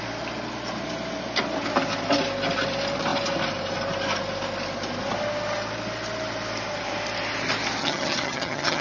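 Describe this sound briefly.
Xiniu wheeled excavator running steadily with a wavering whine as it digs, its steel bucket scooping and scraping soil. Scattered sharp knocks and clunks come from the bucket and arm.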